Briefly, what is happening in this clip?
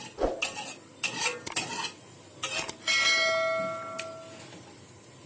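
A ladle scraping and knocking against a wok as boiled fish is crushed and stirred in its broth.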